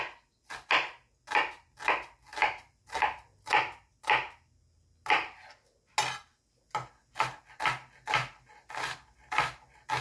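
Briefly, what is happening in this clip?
Chef's knife dicing an onion on a plastic cutting board.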